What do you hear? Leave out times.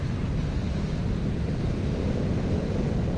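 Heavy storm surf breaking and washing up over a sandy beach, with strong wind buffeting the microphone. The noise swells and eases as the sets of waves come in.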